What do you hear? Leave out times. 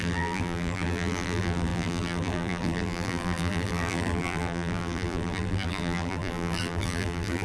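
Double-stack intermodal freight train rolling past: steady noise of steel wheels on rail under the container well cars, with scattered clicks and clanks.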